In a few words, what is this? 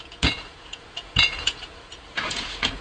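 craft tools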